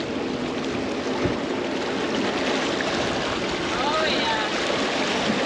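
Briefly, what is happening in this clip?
Steady rush of sea water along the hull of a sailboat under way.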